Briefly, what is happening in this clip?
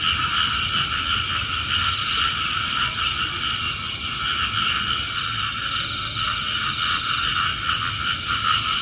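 Steady night chorus of frogs calling from a flooded rice field, a dense unbroken mass of calls.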